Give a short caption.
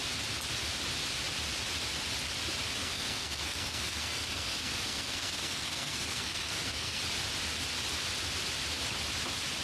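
Steady, even hiss of rushing water from a rain-swollen stream pouring over a weir.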